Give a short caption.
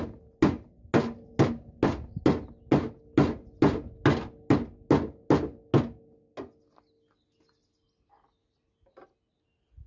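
Dent work on a Volvo V70's front wing: scattered knocks and rumbling noise from metal being levered.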